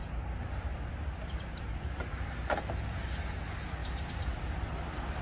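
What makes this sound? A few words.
birds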